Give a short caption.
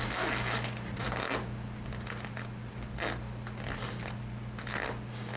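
Soft rustling swishes of body movement as a leg swings forward and back, about seven at uneven intervals, over a faint steady electrical hum.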